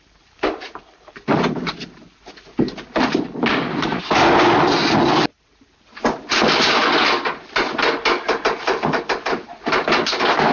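Slapstick crashing and banging of wooden barrels and a galvanised metal can as a man falls among them. Scattered thuds come first, then a loud crash that stops abruptly, then a rapid run of bangs and clatters building to another loud crash near the end.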